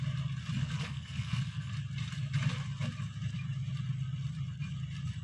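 John Deere tractor engine running steadily under load while its rear-mounted rotary tiller churns soil, giving a constant low drone over a steady scraping, rattling noise.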